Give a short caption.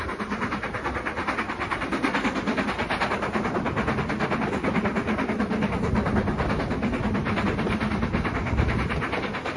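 BR Standard Class 4 tank steam locomotive 80136 working hard with a train, heard from a carriage window, its exhaust mixed with the steady running noise of the coaches on the track.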